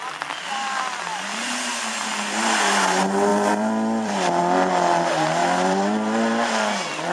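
Rally car engine revving hard as the car approaches and passes close by, loudest about three seconds in. The engine note dips and climbs again three times as the driver shifts gears or lifts off.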